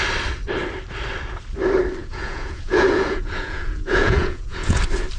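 A person breathing hard close to the microphone, quick puffing breaths about twice a second, with one sharp thump about four and a half seconds in.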